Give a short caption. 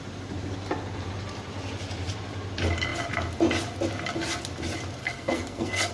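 Chopped cashews and almonds being stirred with a wooden spatula in a nonstick frying pan while they roast in a little ghee.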